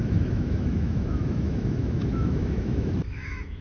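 Wind rumbling on the microphone over breaking surf, steady until it cuts off sharply about three seconds in; a short bird call follows in the quieter scene near the end.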